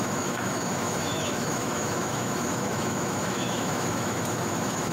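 Steady high-pitched insect drone, with one faint tap about half a second in.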